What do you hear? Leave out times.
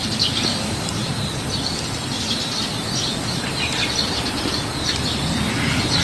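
White-cheeked starling giving soft calls, a loose series of short scratchy chirps, over a low steady background hum.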